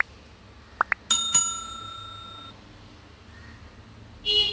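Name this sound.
metal vessel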